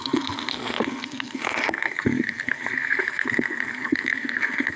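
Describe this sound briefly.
Underwater sound picked up by a camera held below the surface: muffled sloshing and gurgling water with many sharp clicks and crackles scattered throughout.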